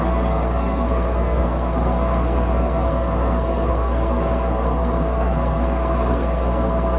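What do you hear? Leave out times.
Steady machine hum: one held mid-pitched tone over an even low rumble.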